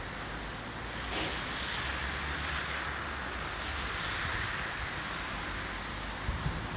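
Steady outdoor background noise: an even hiss over a low rumble, with one short sharp click about one and a half seconds in.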